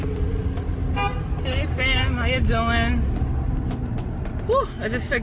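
Steady low rumble of a car's engine and road noise heard inside the cabin, with scattered light clicks. About a second in, another person's voice speaks for around two seconds.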